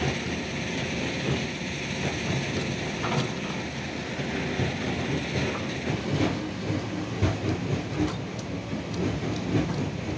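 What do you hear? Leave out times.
Hitachi Zaxis 210F hydraulic excavator working: its diesel engine runs steadily under load while the boom and bucket dig.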